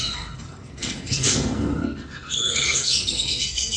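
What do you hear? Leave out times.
Budgerigars chirping and chattering: scattered sharp chirps and short bursts of warbling chatter.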